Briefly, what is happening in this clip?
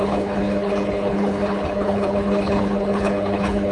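Hotpoint WM63P front-loading washing machine mid-cycle with a load of towels.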